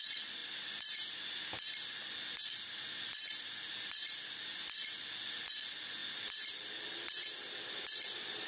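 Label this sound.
hard disk drive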